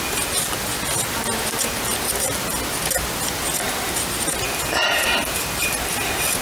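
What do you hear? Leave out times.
Knife blade shaving curls off a stick of slightly damp split wood to make a feather stick: a run of short, irregular scraping strokes.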